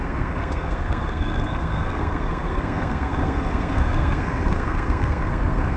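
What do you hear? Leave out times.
Steady rumble of a bicycle rolling along a paved path.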